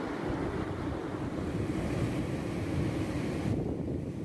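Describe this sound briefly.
Wind buffeting the microphone over the rush of surf breaking on the beach.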